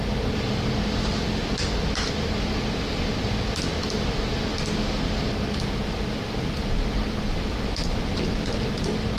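Computer keyboard being typed on as a number is entered: about a dozen scattered keystroke clicks, some in quick pairs, over a steady low hum and hiss.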